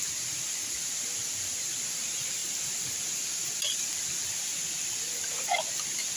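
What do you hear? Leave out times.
Steady high-pitched insect chorus.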